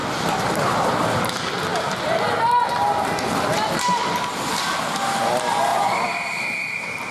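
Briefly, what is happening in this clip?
Ice hockey rink with voices from the stands and players calling out, and sharp clacks of sticks and puck.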